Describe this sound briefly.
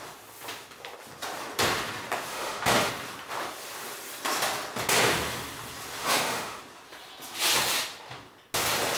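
Plastic tarp crinkling and rustling in bursts as it is unfolded and spread out, with a few sharp snaps.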